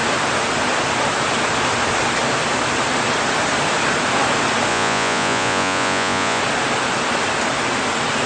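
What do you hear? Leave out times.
Heavy rain falling steadily on dense foliage, an even, unbroken hiss.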